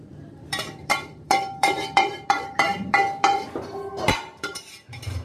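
A long metal ladle stirring thick dal and striking the sides of a metal kadai: a quick run of sharp, ringing clinks, about three a second, starting about half a second in.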